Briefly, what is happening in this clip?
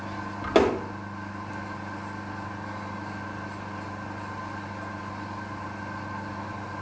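Milling machine running steadily with a drill bit in its chuck, a hum with several fixed tones broken by a few sharp clicks.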